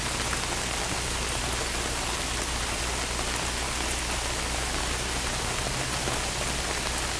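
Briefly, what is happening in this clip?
Steady rain falling in a thunderstorm.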